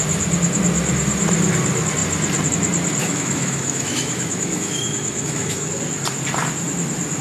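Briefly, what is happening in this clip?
Crickets trilling steadily at a high pitch in the night.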